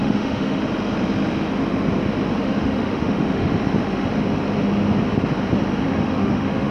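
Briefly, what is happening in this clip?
Kubota RX-306E mini excavator's diesel engine running steadily while the hydraulics raise the boom and arm, a constant rushing hum with a few light clicks.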